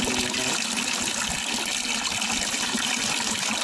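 Spring water pouring in a steady stream from a spout and splashing into a metal basin and onto the stones.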